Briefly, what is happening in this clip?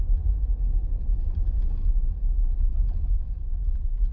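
Steady low rumble of a Mercedes G550 driving along a snowy dirt trail, heard from inside the cabin: engine and tyre noise, with a few faint knocks and rattles over bumps.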